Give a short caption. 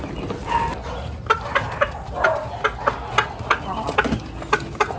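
Hens pecking food out of a plastic cup.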